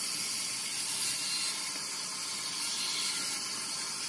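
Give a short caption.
Large vertical band saw running and cutting through a log, a steady high hiss with a faint whine and a few small clicks.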